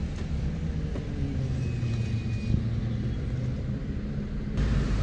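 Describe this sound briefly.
Car driving along a road: a steady low rumble of engine and tyres.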